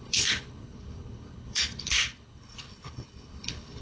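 Sharp clicks and knocks: three loud ones in the first two seconds or so, the last two close together, then a few faint ticks.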